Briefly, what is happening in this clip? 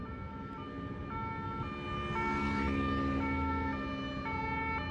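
Emergency-vehicle sirens in traffic.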